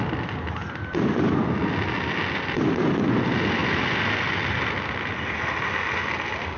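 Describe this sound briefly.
Fireworks display.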